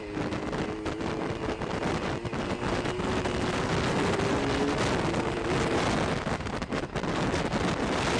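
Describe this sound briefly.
Kawasaki KDX 80 two-stroke dirt bike engine running under throttle while riding, its pitch climbing and dropping back several times, with heavy wind rush on the microphone.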